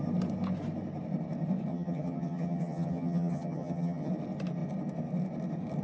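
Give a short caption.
Homemade metal lathe running with a steady high whine and a low hum, its turning tool cutting a spinning metal bar.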